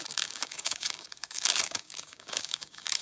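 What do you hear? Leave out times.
Foil booster pack wrapper being torn open and crinkled in the hands.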